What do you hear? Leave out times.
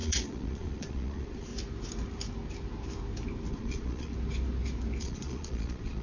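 Screwdriver working at the back of a brass Mul-T-Lock Junior lock cylinder to take the back off: small metal clicks and light scraping.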